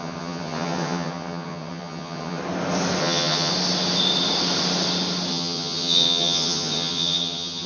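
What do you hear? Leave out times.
OD grinder running, its motor giving a steady hum.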